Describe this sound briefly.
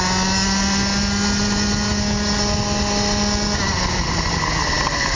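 Rotax Max 125 cc two-stroke kart engine under throttle, heard from on board.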